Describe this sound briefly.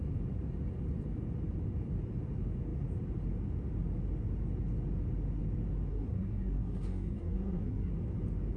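Airbus A320 passenger cabin in flight.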